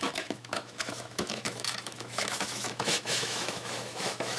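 Cardboard packaging and a clear plastic inner box being handled: irregular rustling, scraping and small clicks as the box flaps are flipped open and the plastic box is slid out.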